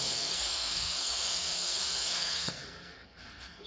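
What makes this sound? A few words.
spray gun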